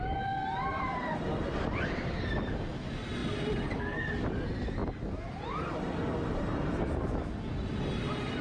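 Wind buffeting the microphone of a rider on a spinning amusement ride, a steady rushing rumble, with several short rising-and-falling shrieks from riders scattered through it.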